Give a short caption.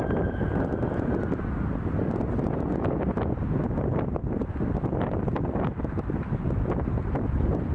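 CSX diesel freight locomotives moving at a crawl, their engines giving a steady low rumble.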